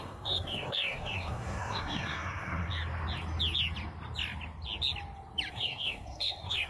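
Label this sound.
purple martin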